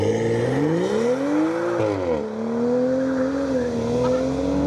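BMW M235i's turbocharged straight-six through an Armytrix aftermarket exhaust, accelerating away. The revs climb for about two seconds, fall sharply at an upshift, then rise slowly again in the next gear.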